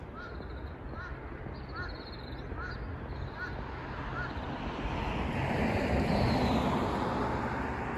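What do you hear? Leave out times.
Birds calling over and over in short, high chirps.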